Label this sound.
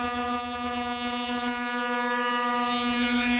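freight train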